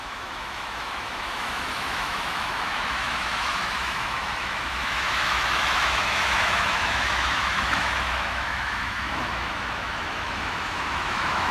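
Heritage steam locomotive approaching in the distance, its sound growing steadily louder, with a further swell near the end.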